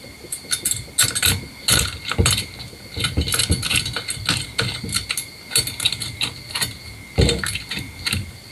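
Irregular small metal clicks and taps as a nut is fitted by hand onto the bar-mounting stud of a chainsaw-bar adapter for an angle grinder, with a steel spanner knocking against the bar and housing.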